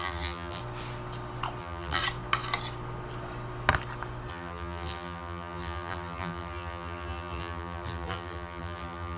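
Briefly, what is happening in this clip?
Metal spoon clinking and scraping against dishes and a plastic container.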